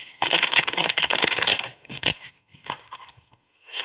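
A deck of playing cards being riffle-shuffled: a fast flutter of cards lasting about a second and a half, then a short burst of card noise and a couple of faint ticks.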